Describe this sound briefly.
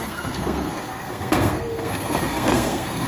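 A Labrie Automizer side-loading garbage truck's diesel engine runs and revs while its hydraulic arm grabs, lifts and empties curbside carts.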